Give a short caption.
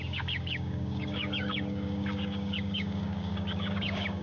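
Chickens clucking.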